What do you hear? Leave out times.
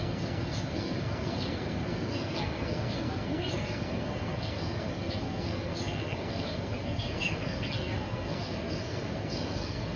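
Steady outdoor city background noise with a low hum, and small birds chirping in short high calls on and off.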